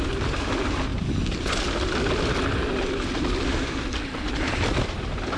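Mountain bike descending a dirt bike-park trail: steady wind buffeting on the microphone over tyre rumble, with a few sharp knocks from bumps.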